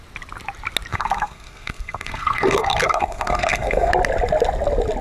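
Water and bubbles around a breath-hold diver, recorded underwater: scattered clicks at first, then from about two seconds in a louder, busy bubbling and crackling as the diver swims down.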